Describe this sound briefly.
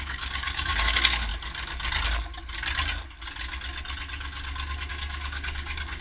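Truck driving slowly on a rutted dirt trail, picked up by a GoPro mounted on its side: a steady low engine and tyre rumble.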